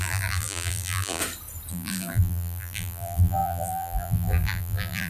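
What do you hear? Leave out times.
Scattered light clicks and taps, some with a low thump, as hands tip a small packet of fungal powder into the mouth of a plastic bottle.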